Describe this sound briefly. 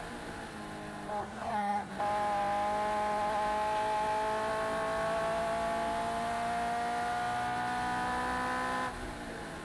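Galloway Sports 1300 clubman race car's engine at racing speed.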